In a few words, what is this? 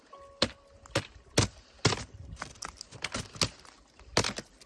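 footsteps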